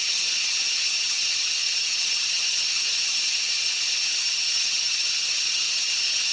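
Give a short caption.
Milling machine spindle running a boring head through a bore, a steady hiss with a high, constant whine, sped up in fast-forwarded footage.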